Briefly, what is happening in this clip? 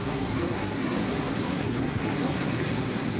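Running sound of a KiHa 47 diesel railcar under way, heard from on board: steady diesel engine drone over wheel and rail noise.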